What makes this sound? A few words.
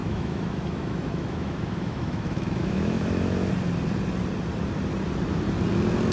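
car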